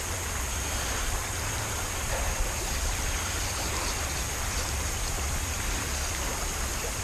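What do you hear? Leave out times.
Creek water flowing steadily under a low outdoor rumble.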